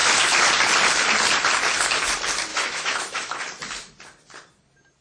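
Audience applauding: dense clapping that thins out about four seconds in and dies away, leaving a few stray claps.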